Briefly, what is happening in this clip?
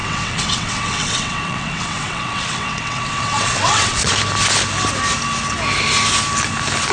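A football slapping into a gloved hand as it is caught one-handed.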